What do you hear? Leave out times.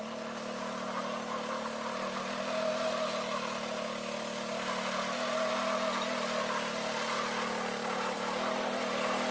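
Small petrol engine of a single-wheel mini power weeder running steadily under load as the weeder tills the soil.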